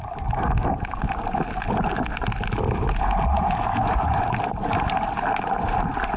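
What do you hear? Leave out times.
Muffled underwater noise from a camera in a waterproof housing.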